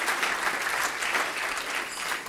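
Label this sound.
applause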